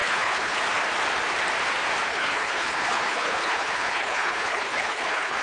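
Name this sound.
applause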